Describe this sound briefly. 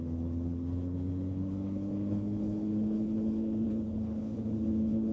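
Honda CB600F Hornet's inline-four engine running at a gentle pull.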